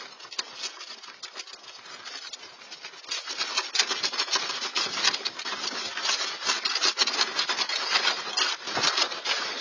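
Dense rattling and creaking from things shaking in an earthquake, growing louder about three seconds in.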